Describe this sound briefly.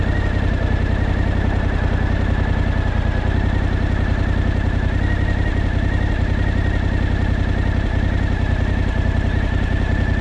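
An engine running steadily at an even speed, with a constant high whine over it.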